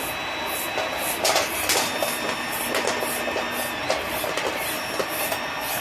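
A few light clicks and knocks of hands handling a rubber timing belt and 3D-printer frame parts, the sharpest about one and a half seconds in, over a faint steady hiss.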